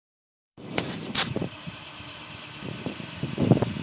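Bucket truck's engine running steadily, heard from up in the bucket, starting abruptly under a second in. Sharp clicks and knocks come over it, the loudest a short burst about one and a half seconds in and a cluster near the end.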